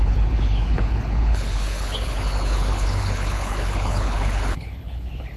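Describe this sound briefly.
Outdoor ambience in several abruptly cut pieces: steady street and traffic noise with a low rumble.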